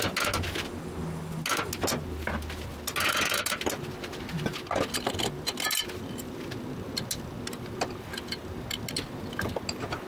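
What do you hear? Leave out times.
Workshop metalwork sounds: irregular clinks and knocks of small steel parts being handled and worked.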